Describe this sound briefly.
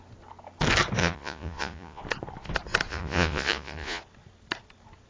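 Knocks and scuffs right against the microphone as the camera is jostled and moved: a few light taps.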